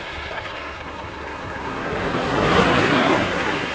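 Small wave surging up the beach and washing around the feet, swelling to a peak about three seconds in, then fading. Wind rumbles on the microphone throughout.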